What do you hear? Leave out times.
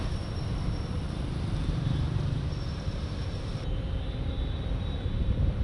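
Street traffic driving through floodwater: vehicle engines running with a steady low rumble and water washing and splashing around the wheels, the sound shifting abruptly a few times between takes.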